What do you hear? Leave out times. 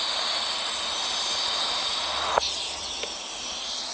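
TIG (argon) welding arc on a steel pipe joint, giving a steady hiss.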